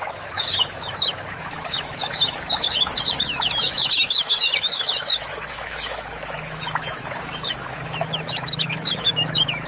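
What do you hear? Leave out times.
Kecial kuning white-eyes giving a dense, rapid run of short, high 'ciak-ciak' chirps, several birds calling over one another, over a steady trickle of running water.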